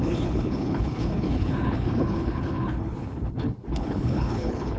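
Road and wind noise of a car driving at highway speed, a steady low rush with a brief dip about three and a half seconds in.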